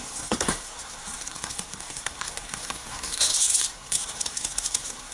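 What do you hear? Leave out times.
Toy poodle puppy mouthing artificial flowers and rustling in a wicker basket.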